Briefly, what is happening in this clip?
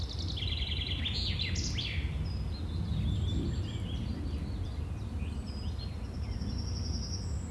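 Birds singing over a low, steady background hum.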